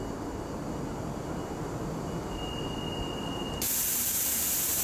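Central Line 1992 tube stock train standing at the platform, a low rumble with a faint high whine; about four seconds in, a sudden loud hiss of compressed air venting from the train.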